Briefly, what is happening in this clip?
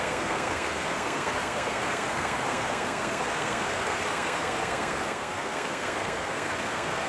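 Fast, shallow mountain-stream rapids rushing and foaming over rocks: a steady, unbroken rush of water.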